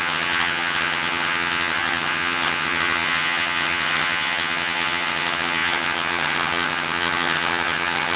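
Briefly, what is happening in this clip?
Steady, loud industrial din of a section rolling mill's running machinery and roller tables, even throughout.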